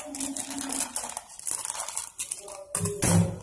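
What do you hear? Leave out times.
Small plastic packets crinkling and rustling as they are handled, snipped open with scissors and emptied.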